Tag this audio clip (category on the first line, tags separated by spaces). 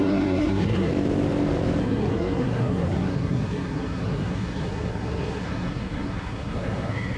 Soundscapes > Urban
soundscape engines honking horn traffic jeepney Philippines atmosphere highway motorcycle cars field-recording road vehicles trucks engine Santo-Tomas voices ambience motorcycles suburban car people